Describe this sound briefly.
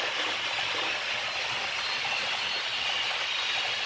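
H0-scale model train, a long rake of Touristik coaches, rolling across a model truss arch bridge.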